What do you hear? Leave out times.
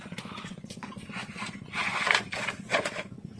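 Water splashing and dripping as a wire-mesh keep basket full of tilapia is lifted out of the water.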